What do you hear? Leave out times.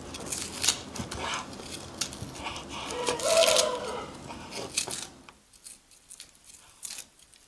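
A knife slicing raw beef on a wooden cutting board, a run of short cuts and taps.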